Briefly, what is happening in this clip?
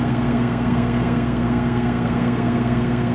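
Steady low machine hum made of several fixed tones, unchanging throughout.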